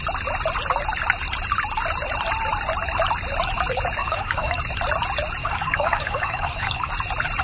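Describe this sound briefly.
Small stream trickling and babbling steadily over stones.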